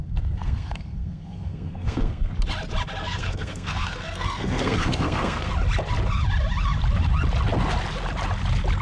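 A hooked fish being fought and reeled in, splashing at the surface. The splashing comes as a dense, noisy patter with many small clicks from about two and a half seconds in, over a steady low rumble.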